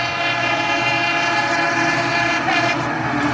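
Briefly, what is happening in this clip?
WDP-4B diesel locomotive sounding its multi-tone horn in a long blast as it approaches, over the rising rumble of the engine and train.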